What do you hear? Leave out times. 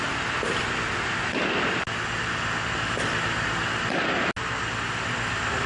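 Fastpitch softball pitches smacking into a catcher's mitt.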